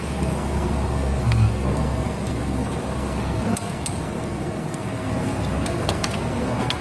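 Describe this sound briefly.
Meat sizzling steadily on a hot grill pan, with a few light clicks of tongs and utensils.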